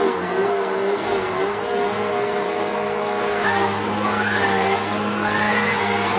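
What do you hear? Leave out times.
Bissell PowerForce Helix Turbo bagless vacuum cleaner running steadily with its spinning brush tool worked over a fabric sofa cushion. A whine above the motor note repeatedly dips and climbs again.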